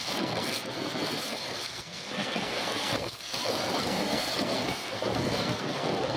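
Wind rushing and buffeting over a helmet camera's microphone, mixed with the rumble and rattle of a downhill mountain bike running fast over a grassy, bumpy track. The noise rises and falls, with a few short lulls.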